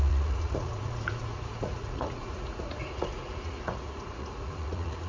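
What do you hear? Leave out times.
Thick bolognese sauce of minced beef and tomato simmering in a frying pan while a wooden spoon stirs it, with scattered soft clicks and pops over a low steady rumble.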